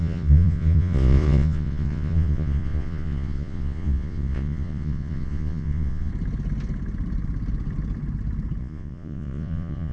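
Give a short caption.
Low rumble with a few knocks and clatters of gear in a small boat.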